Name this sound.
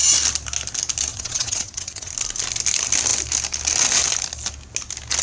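plastic bag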